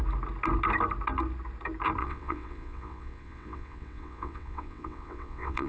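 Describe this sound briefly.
Low wind rumble on a mast-top camera.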